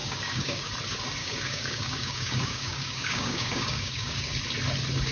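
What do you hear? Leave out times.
Steady sound of running water in the background.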